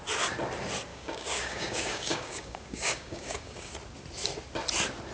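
Hands rubbing and pressing a piece of leather down onto a saddle's ground seat: a quick, uneven series of soft brushing strokes, skin sliding over leather.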